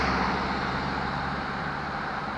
Reduty Ordona, Szczecin, Poland
Scene at the crossroad.